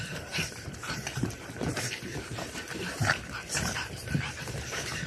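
Pug puppies at play: short, low vocal noises recurring irregularly about twice a second, with light scuffling.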